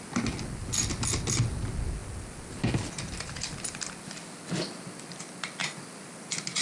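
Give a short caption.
Irregular clicks and clatter of small metal and plastic parts being handled, with a socket wrench ratcheting as locking nuts are tightened onto T-bolts of a kayak roof-rack adapter.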